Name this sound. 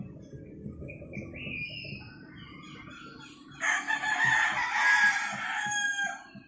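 rooster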